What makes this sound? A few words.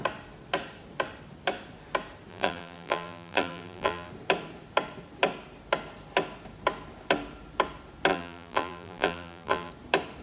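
mantel clock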